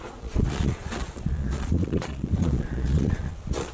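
Footsteps of a person walking across a barn's dirt floor: a series of irregular dull thumps.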